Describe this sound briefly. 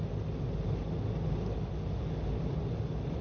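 Steady low rumble of road and engine noise inside a car's cabin as it drives along an expressway.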